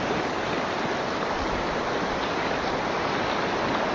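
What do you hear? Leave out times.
River water rushing and splashing around a moving kayak: a steady, even hiss of current.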